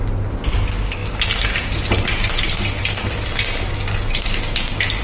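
A tempering of whole spices and garlic cloves sizzling and crackling in hot mustard oil, with scattered pops. The sizzle builds within the first second and a half.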